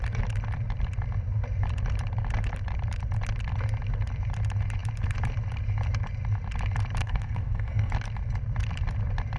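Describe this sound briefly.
Gravel bike riding fast over a rough dirt forest road: a steady low rumble of wind and tyre noise on the handlebar-mounted microphone, with frequent rattles and crunches from the tyres and bike over dirt and stones.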